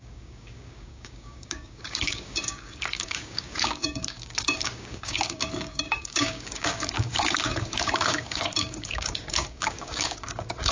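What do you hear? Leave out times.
Hands squeezing and kneading soft slime in a glass bowl, making wet clicking and popping squelches.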